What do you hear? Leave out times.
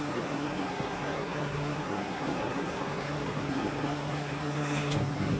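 CFMoto 450MT's parallel-twin engine running on a chassis dyno with its clutch switch bridged, so the ECU is using its clutch-in ignition timing.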